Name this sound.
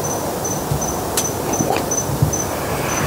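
cricket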